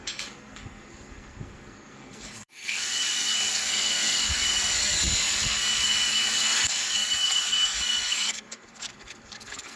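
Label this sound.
power tool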